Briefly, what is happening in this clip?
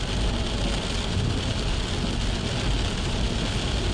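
A car driving on a rain-soaked road, heard from inside the cabin through a dashcam's microphone: a steady hiss of rain and tyre spray over the engine and road noise. Deep rumbles swell and fade several times.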